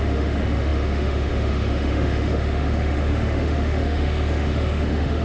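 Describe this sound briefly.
Small ATV engine running steadily, a constant low hum with an even noise over it and no change in revs.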